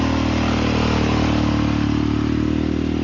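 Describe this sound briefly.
A motorcycle engine running steadily at an even pitch.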